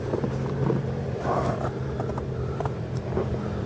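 A car engine idling steadily: an even low hum, with a short rustle about one and a half seconds in.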